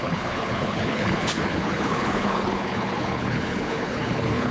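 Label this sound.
diesel train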